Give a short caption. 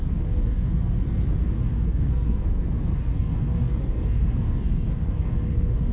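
Steady road and engine noise heard inside a moving car's cabin: a low rumble with a faint steady hum.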